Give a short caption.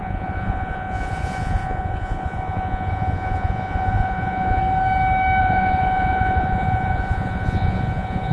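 Federal Signal Model 2001-series outdoor warning sirens sounding a steady tone in a monthly tornado-siren test, heard from inside a parked car.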